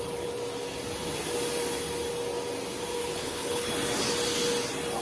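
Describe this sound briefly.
Upright vacuum cleaner running on carpet.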